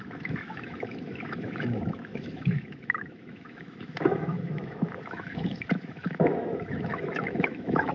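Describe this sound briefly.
Muffled underwater sloshing and gurgling of seawater heard through a submerged camera, coming in irregular swells.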